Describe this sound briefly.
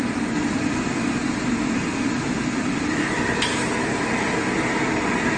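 Commercial gas wok burner running on high with a steady low roar.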